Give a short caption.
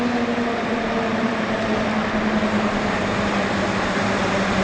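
Newag Griffin EU160 electric locomotive pulling a passenger train into a station and slowing, its traction drive whining in a pitch that falls steadily as it brakes, growing louder as it comes near.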